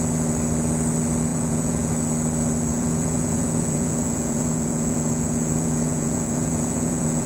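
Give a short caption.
Van's RV-7 light aircraft's piston engine and propeller droning steadily in flight, heard from inside the cockpit, with a constant high-pitched whine above it.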